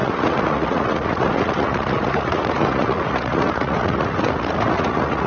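Strong thunderstorm wind blowing steadily across the microphone, a dense rushing noise with no letup.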